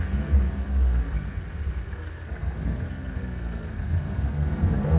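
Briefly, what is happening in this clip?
Suzuki Swift cup race car engine being blipped.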